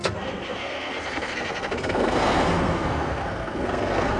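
Toy tractor and its plastic trailer moving over sand: a steady rough rumble that swells a little around the middle.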